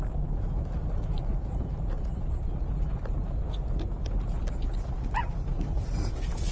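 Newborn puppies nursing, with faint small clicks and one short high squeak from a puppy about five seconds in, over a steady low rumble.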